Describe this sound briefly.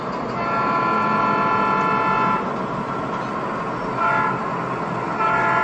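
A sound-equipped HO scale model diesel locomotive sounding its multi-chime horn in the grade-crossing pattern.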